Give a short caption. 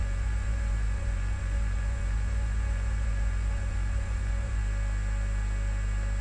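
Low, steady electrical mains hum that does not change.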